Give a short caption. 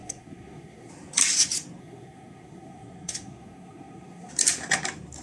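Metal hold-down clamps and stock being handled on an aluminium T-slot bed: scattered clicks and clinks.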